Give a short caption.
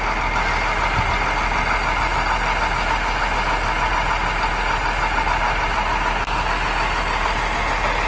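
A diesel train engine idling steadily, with a constant whine over its rumble.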